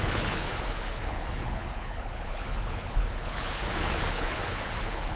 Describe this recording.
listening to the sea from the remains of abandoned military fortification